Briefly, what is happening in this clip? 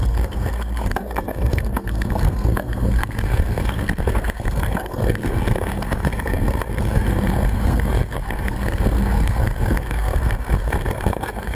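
Loud, steady wind rumble and rattle on the microphone of a camera mounted on a mountain bike riding over a rough hill trail.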